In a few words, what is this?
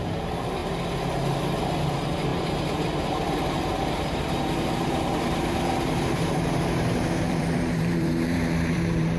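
motor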